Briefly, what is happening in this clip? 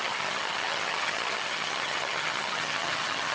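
Backyard waterfall and rocky stream: water steadily splashing and running over stones, growing louder.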